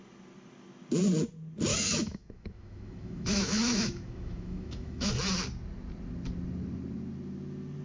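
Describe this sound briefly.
Axial Capra 1.9 RC rock crawler's electric motors run in a long series of short bursts, about two dozen, with two longer pauses, as the drive and steering are tested from the transmitter.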